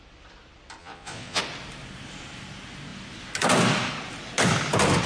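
A few light clicks, then a Chevette's hood slammed shut with one loud bang that rings out for about a second, followed by two more sharp thuds near the end.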